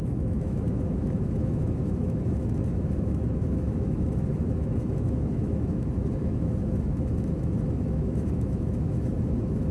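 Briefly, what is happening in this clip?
Airbus A321 cabin noise during the climb: its CFM56 jet engines and the airflow over the fuselage make a steady, loud rumble heard from inside the cabin, with a thin steady tone running through it.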